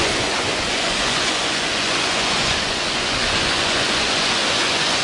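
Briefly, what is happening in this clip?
Torrential rain and strong wind in a severe storm: a loud, steady roar of downpour, with gusts rumbling on the microphone.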